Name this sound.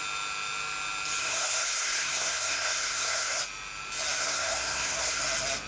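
rotary tool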